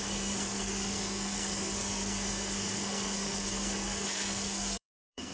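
Steady drone of running commercial kitchen equipment: an even whooshing noise over a constant low hum, with a brief faint click about four seconds in. The sound cuts out abruptly near the end.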